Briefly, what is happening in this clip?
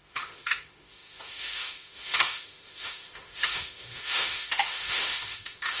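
Screwdriver turning a terminal screw down onto the cables in a plug socket's terminal, metal on metal.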